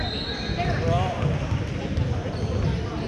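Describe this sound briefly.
Several basketballs bouncing on a hardwood gym floor during shoot-around, with voices echoing in the hall.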